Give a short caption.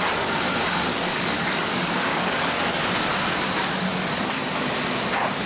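Steady mechanical running noise: an even hiss with a low hum beneath it, unbroken throughout.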